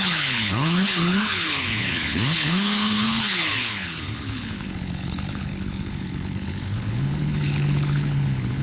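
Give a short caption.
Chainsaw idling steadily and revving up and down in bursts while cutting branches off a felled birch.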